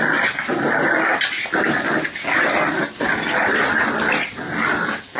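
Two English bulldog puppies growling at each other as they play-fight: a run of rough growls with short breaks between them.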